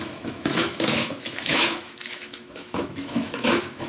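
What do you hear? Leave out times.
Sealed cardboard trading-card boxes being handled and set down on a table.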